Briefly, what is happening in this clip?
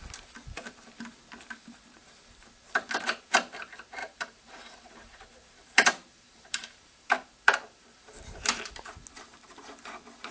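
Torx screws being turned out of the side of an HP 8711C network analyser's metal case with a hand Torx driver: irregular small metal clicks and taps as the driver seats and the screws come loose.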